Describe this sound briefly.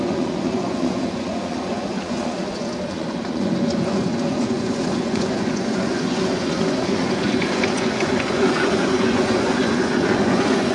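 Traxxas TRX-4 Defender and CrossRC BC8 Mammoth RC scale crawlers driving slowly, their electric motors and geared drivetrains whining steadily, with tires crunching over gravel and pine needles.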